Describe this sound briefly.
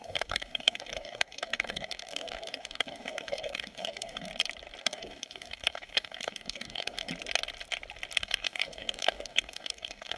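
Constant underwater crackling of snapping shrimp on a rocky reef, heard through the camera's housing.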